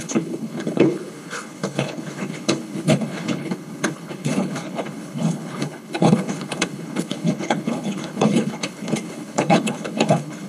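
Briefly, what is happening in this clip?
Hand ratchet clicking as bolts on a car's front body panels are undone.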